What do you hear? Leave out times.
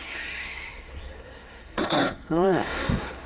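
Plastic rubbish bags rustling as they are rummaged through in a wheelie bin, with occasional sharp knocks.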